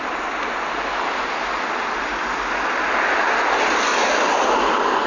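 A road vehicle passing close by: tyre and engine noise swells to a peak about three and a half seconds in, then fades.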